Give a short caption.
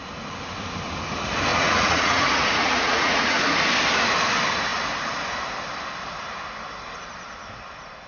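Single EN63A (Pesa Elf) electric multiple unit passing at speed.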